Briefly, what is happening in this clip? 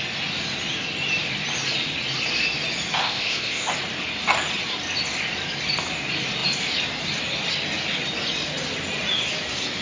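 Common starlings (Sturnus vulgaris) chattering.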